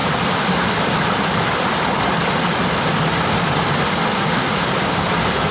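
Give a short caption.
Steady rush of a mountain river's flowing water, an even unbroken noise.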